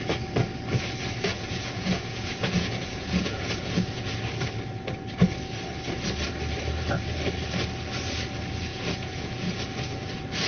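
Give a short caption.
Hand-sanding cured oil paint on a pine speaker box with 400-grit sandpaper, a steady rubbing hiss broken by pauses and a few louder strokes.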